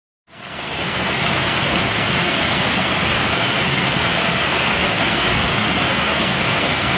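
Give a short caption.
Waterfall pouring over a rock overhang into a pool.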